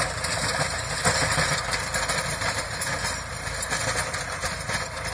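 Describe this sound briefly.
Tractor diesel engine running under load while its Narmada rotavator churns through dry soil, a dense steady mechanical rumble that slowly fades as the tractor moves away.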